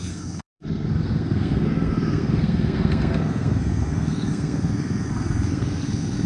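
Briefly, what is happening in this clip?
Steady low wind rumble on the microphone.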